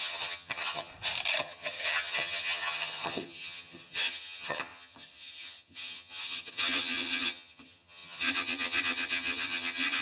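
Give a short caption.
The gasket face of a 1968 Homelite XP1020 chainsaw's cast gas tank is rubbed back and forth by hand on sandpaper laid on a flat board, lapping the surface flat so it will seal.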